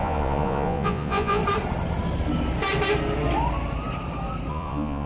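Scania tanker lorry's diesel engine running as it drives by, a steady low rumble, with a few short hisses in the first half and a brief rising-then-falling whine about halfway through.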